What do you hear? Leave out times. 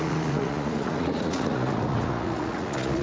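Mercedes-AMG GT R's twin-turbo V8 accelerating hard away, the engine note rising through the revs, with loud exhaust crackles and pops.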